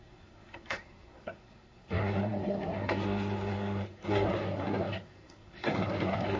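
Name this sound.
sewing machine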